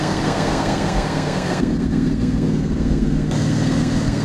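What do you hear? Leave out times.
Ski tow boat's engine running steadily at towing speed over the rush of churning wake water and wind on the microphone.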